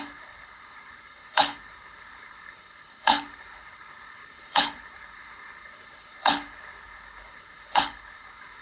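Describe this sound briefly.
Wittner Taktell Piccolo mechanical clockwork metronome ticking at a slow tempo.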